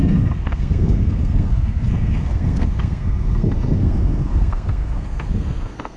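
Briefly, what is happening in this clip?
Wind buffeting the microphone in a kayak on open sea water.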